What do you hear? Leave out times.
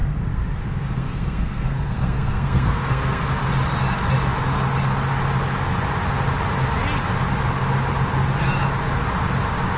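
Steady road noise of a car driving through a highway tunnel, heard from inside the car: tyre and engine noise with a constant low hum.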